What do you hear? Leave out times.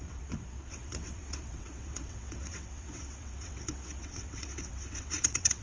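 Hand unscrewing the nut that holds a dirt bike's foam air filter onto its cage: faint scratching and light ticks as the nut turns on its threads.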